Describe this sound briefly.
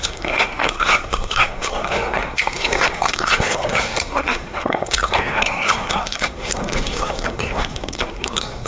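Close-miked biting and chewing of crunchy fried food.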